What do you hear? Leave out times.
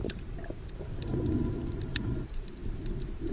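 Underwater sound picked up by a diving camera.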